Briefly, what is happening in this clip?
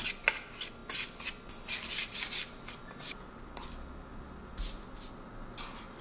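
A wire whisk scraping and ticking against a stainless steel tray as it stirs dry black sesame powder and ground flaxseed together, in quick uneven strokes.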